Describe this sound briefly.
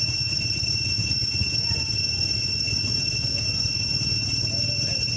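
Insects droning in a steady high whine that holds one unchanging pitch with a higher overtone, never pausing.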